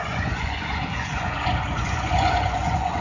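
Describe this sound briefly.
Small farm tractor's diesel engine running steadily as it tows a trailer, with a steady whine that comes and goes over the engine.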